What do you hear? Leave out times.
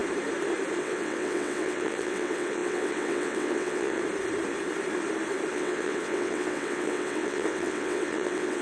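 A steady, even rushing noise inside a car's cabin, with no change in level or pitch.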